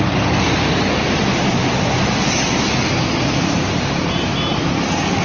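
Steady roadside traffic noise, with motorcycles passing on the road.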